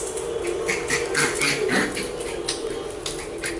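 Small dog's claws clicking and pattering irregularly on a wooden parquet floor as it runs about.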